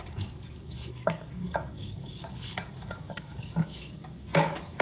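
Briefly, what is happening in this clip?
Metal motorcycle engine parts clicking and knocking as a side cover is fitted onto the crankcase by hand over the starter gears: a scatter of light clicks.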